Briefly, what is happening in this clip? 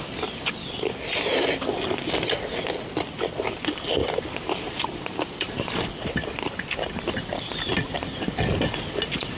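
Steady high-pitched insect chorus, crickets or cicadas, with many scattered light clicks and knocks and a few short calls.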